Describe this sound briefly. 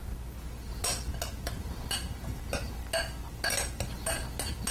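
A spoon clinking against glass dishes while crumbly oat topping is spooned out and spread over apples.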